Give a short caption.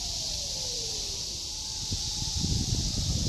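Continuous chorus of cicadas, large brown cicadas among them, a steady high hiss.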